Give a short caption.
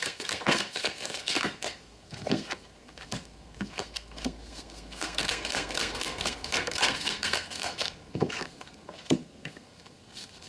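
A deck of oracle cards shuffled by hand: three bouts of quick papery card flicking with short pauses between, as cards are dealt out face down.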